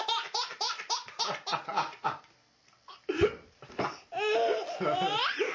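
A baby laughing hard: a quick run of short laughs, a short pause, then a longer laugh whose pitch sweeps up and down.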